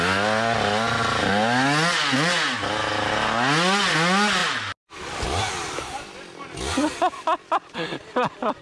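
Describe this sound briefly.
Dirt bike engines revved hard in repeated bursts, pitch climbing and dropping again and again, as the bikes are worked over fallen logs on a steep trail.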